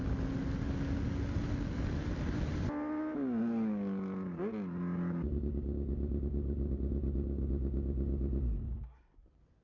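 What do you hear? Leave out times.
Sport motorcycle engine accelerating hard.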